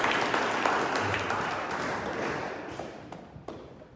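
A small audience applauding, a dense patter of claps that dies away near the end.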